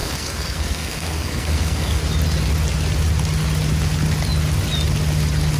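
Rain falling steadily, with wind rumbling on the microphone. A few faint high chirps come through, and a low steady hum joins about one and a half seconds in.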